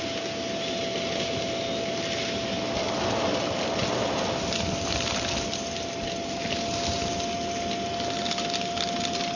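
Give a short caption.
A few light handling clicks.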